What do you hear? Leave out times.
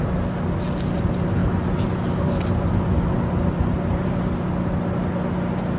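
Steady hum of a standing Northstar commuter train, its diesel locomotive idling.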